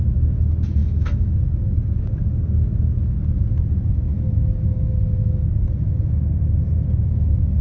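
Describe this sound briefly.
Steady low rumble of engine and road noise heard from inside a moving vehicle as it drives along.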